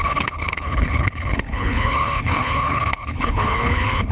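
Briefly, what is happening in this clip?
Mazda RX-7 drift car's engine revving hard, rising and falling again and again through slides, over tyre squeal. The sound cuts abruptly several times from one stretch of driving to the next.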